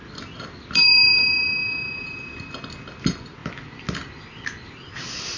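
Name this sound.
service bell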